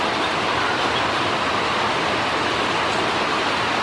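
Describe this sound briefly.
Ducklings peeping in runs of short, quickly repeated calls while feeding, over a steady rushing background noise.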